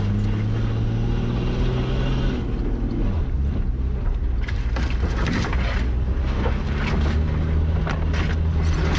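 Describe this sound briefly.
Nissan Patrol Y60 engine working off-road, its revs rising and falling several times, with repeated knocks and rattles as the vehicle rides over rough ground.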